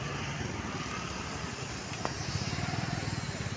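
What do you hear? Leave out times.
Busy city road traffic: motorcycles, scooters, auto rickshaws and cars passing close by, a steady mix of engine and tyre noise.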